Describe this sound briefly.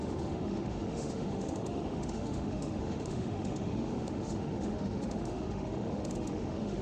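Steady road and tyre noise inside a car cruising on a wet highway.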